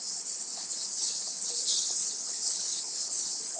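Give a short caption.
A chalkboard duster being wiped over a blackboard to erase chalk writing: a steady scrubbing hiss that swells and fades with each stroke.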